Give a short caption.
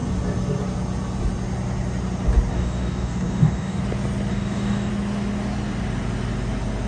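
A steady low mechanical hum.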